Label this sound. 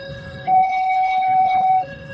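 level crossing alarm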